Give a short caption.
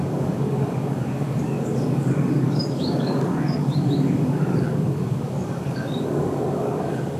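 Crows cawing in bouts.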